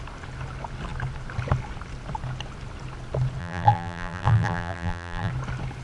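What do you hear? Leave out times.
Sea water sloshing and lapping against a waterproof camera riding at the surface, with irregular splashes from swimmers' strokes and kicks. A steady low hum runs underneath.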